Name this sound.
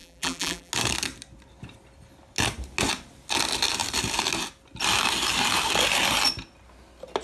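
coffee grinder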